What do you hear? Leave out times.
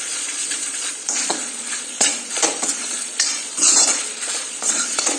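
Steel spoon stirring and scraping masala around a hammered metal kadhai in irregular strokes, a few louder than the rest, over a steady sizzle of spices frying in oil.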